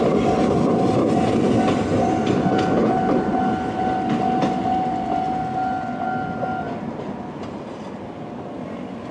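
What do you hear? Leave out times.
Japanese level-crossing alarm sounding its old-type standard tone in a fast, even beat.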